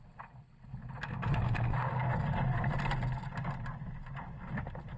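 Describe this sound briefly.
Wind buffeting a camera mounted high on a sailing Shadow catamaran's rig, with the rush of the hulls through the water.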